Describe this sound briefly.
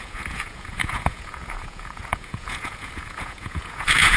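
Rustling and scuffing on a handheld camera's microphone outdoors in the snow: faint scattered clicks.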